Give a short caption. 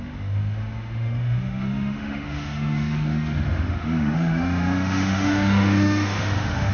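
A historic car's engine accelerating, its pitch climbing.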